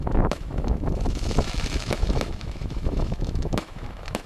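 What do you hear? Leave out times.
Fireworks display: aerial shells bursting in many sharp bangs, one after another, with stretches of hissing and crackle between them.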